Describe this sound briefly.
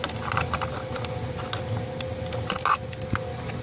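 Irregular small plastic clicks and taps from hands unplugging and fitting a dashboard USB hub module and its connectors, over a steady faint hum.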